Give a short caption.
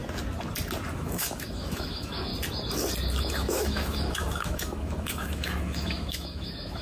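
Close-miked eating sounds: chewing, biting and wet mouth smacks, with many short clicks scattered irregularly throughout.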